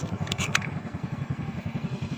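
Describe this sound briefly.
Small motorcycle engine running steadily under way.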